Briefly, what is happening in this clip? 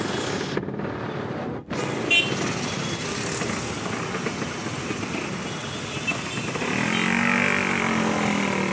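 Vespa scooter engines running in dense motorbike and car traffic, heard from the saddle of a moving scooter.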